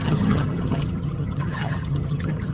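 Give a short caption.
Boat engine running steadily, a low idling hum, with a few faint short ticks over it.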